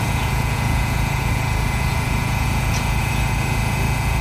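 A stationary R68 subway car humming steadily, with a constant low drone and a faint steady high whine from its onboard equipment.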